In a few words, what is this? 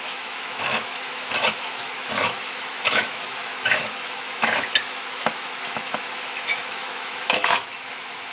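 can opener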